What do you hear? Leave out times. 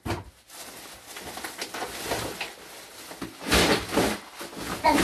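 Household handling noises from a plastic bucket and lid being moved about in a small stone room. There are a few light knocks early on.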